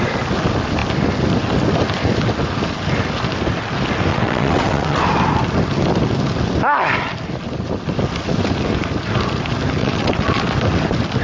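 Wind buffeting the microphone of a helmet-mounted camera on a fast downhill bike ride, over the rumble of tyres on a gravel road. About halfway through comes one short pitched sound that bends up and down in pitch, the loudest moment.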